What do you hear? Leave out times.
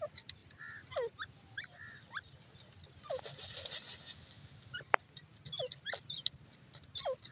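Grey francolin dust-bathing in loose dry soil: faint scratching and ticking of soil grains.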